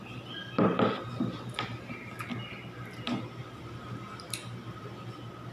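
A ceramic bowl is set down on a table with a sharp double knock about half a second in. Scattered faint clicks and soft mouth sounds of eating with the fingers and chewing follow.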